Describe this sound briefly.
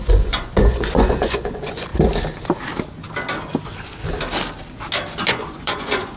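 Metal tongs clicking and knocking as roasted corn cobs are turned on a charcoal grill grate and handled on a metal tray, in scattered irregular taps with a few deeper knocks.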